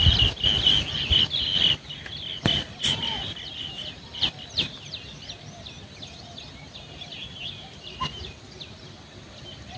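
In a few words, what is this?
birds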